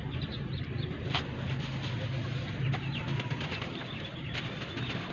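Hands squelching and stirring wet sand in a shallow pool of muddy water, with soft splashes and small crackles and clicks over a low rumble.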